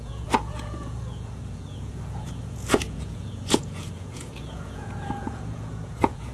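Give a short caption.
Chickens clucking on and off.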